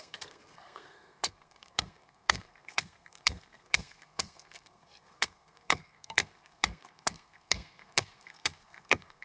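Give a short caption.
Curved hand pruning saw cutting through a dead branch in two long bouts of quick, even back-and-forth strokes.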